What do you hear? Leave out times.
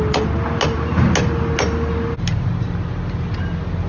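Blacksmith's hand hammer forging a rebar sickle blade on a steel anvil.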